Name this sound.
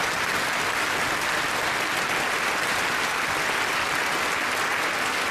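audience applause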